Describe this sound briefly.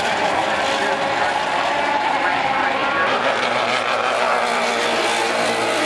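Engines of several open-wheel race cars running at high revs on the circuit, their pitch rising and falling over and over with gear changes and passes, with several cars heard at once.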